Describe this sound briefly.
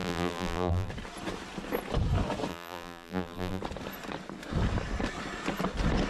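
Mountain bike riding down a rough dirt trail.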